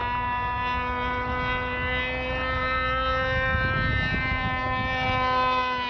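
Tower .75 two-stroke glow engine swinging a 12x6 propeller on an RC airplane in flight: a steady, high-pitched buzzing whine whose pitch holds nearly level with slight drifts. A brief low rumble comes in about three and a half seconds in.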